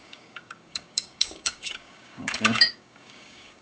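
Small hammer tapping a pin punch to drive a pin out of an airsoft pistol's polymer lower frame: about seven short, sharp taps in under two seconds, getting louder, with a brief ringing clink a little later.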